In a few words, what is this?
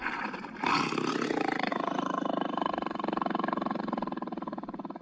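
big cat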